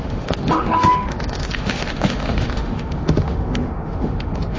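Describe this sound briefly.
Shallow stainless steel dish being handled and set down on leaf-covered ground.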